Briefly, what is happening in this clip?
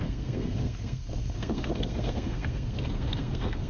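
Wind buffeting the microphone of a camera riding fast on a mountain bike down a leaf-covered dirt trail, mixed with the crackle and rattle of tyres on the ground.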